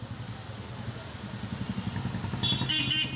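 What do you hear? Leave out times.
Busy street traffic, with scooters and motorcycles running past.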